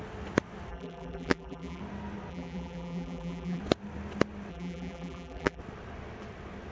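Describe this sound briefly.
Camera command dials clicking through their detents one step at a time as the shutter speed and ISO are changed.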